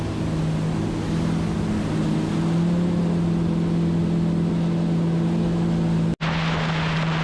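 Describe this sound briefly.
A boat's outboard motor running at a steady cruising speed.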